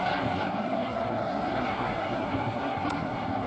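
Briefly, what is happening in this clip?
Airbus EC120B Colibri helicopter in flight, its single turboshaft engine and rotors running steadily as it flies past.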